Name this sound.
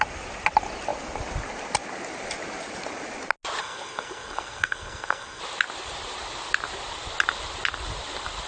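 knife chopping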